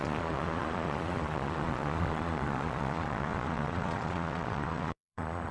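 Steady outdoor city background noise of distant road traffic, which drops out completely for a moment near the end.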